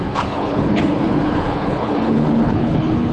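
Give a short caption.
Road traffic passing on the busy street below the bridge, a steady rush of cars.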